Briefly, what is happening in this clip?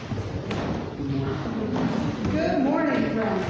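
Indistinct voices talking in a large, echoing church hall just after a choir's singing dies away, with a couple of light knocks.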